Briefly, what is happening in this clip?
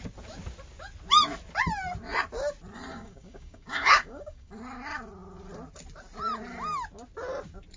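Three-week-old puppies whining and squealing: a string of short, high-pitched cries that bend up and down.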